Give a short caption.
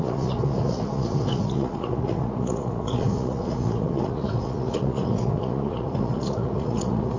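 Close-up chewing of a mouthful of fried chicken, with small wet clicks and soft crunches, over a steady low hum.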